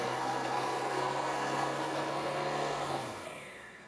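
Car doing a burnout: the engine is held at steady high revs while the rear tyre spins and screeches on the pavement. The sound fades out over the last second or so.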